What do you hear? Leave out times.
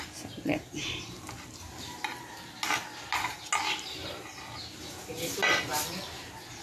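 Metal ladle and spoon clinking and scraping against glass baking dishes while spaghetti sauce is spooned onto pasta and mixed in. There are about six sharp separate clinks.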